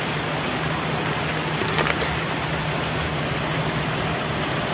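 Steady rain falling, an even hiss with a few faint drip ticks.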